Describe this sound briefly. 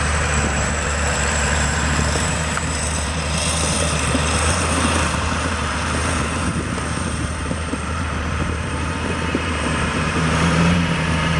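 John Deere 544G TC wheel loader's diesel engine running under load, its note rising and falling as the machine dumps and drives.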